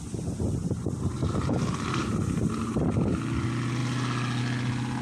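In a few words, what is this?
vehicle engine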